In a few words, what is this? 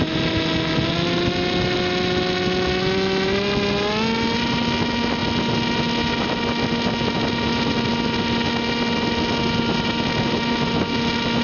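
model airplane motor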